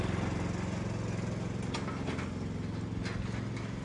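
Ride-on lawn mower's small engine running steadily as it drives past towing a trailer, slowly fading as it moves away. A few short sharp clicks come in the second half.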